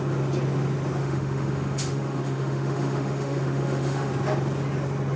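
Passenger ferry's engine running with a steady low drone, heard from inside the cabin, with one brief click about two seconds in.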